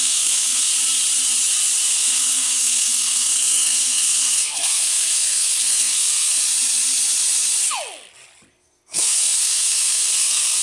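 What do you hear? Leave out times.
Small handheld power sander running with a coarse sanding pad against a transmission valve body plate, grinding off old bonded gasket material.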